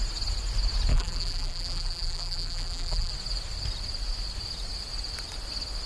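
Insects trilling in a steady high-pitched chorus without a break, over a low rumble.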